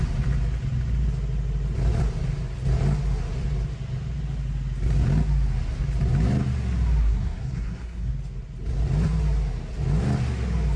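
Mercedes-AMG G63's 4.0-litre twin-turbo V8 blipped from idle about seven times, each rev rising and falling back to a low rumbling idle, heard at the twin exhaust tips with the exhaust flaps open.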